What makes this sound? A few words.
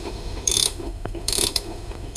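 ratchet wrench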